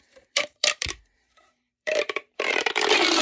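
Plastic pop tube fidget toy being worked by hand. First come a few sharp pops as its ridges snap. Then, about two seconds in, a longer run of dense crackling pops as the tube is pulled out lengthwise.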